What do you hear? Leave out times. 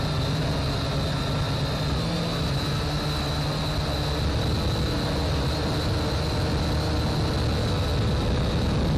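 Global Drone X183 quadcopter's motors and propellers running in flight, picked up close by its own onboard camera.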